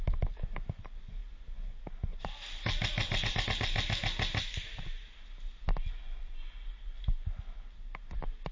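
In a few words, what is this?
airsoft gun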